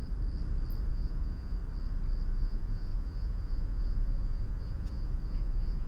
Punto Franco Vecchio, Trieste, Italy - not so quiet night
early september night sounds in old Trieste free port, crickets, bats ...